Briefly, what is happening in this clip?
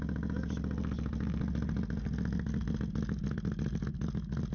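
2018 Can-Am Renegade XMR 1000R ATV's Rotax V-twin idling cold through an SLG Sniper Series slip-on exhaust that exits straight out the side. The exhaust note is loud, steady and pulsing.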